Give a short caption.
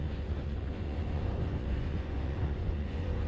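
Motorboat running at speed: a steady engine drone under rushing water from the hull and wake, with heavy wind buffeting on the microphone.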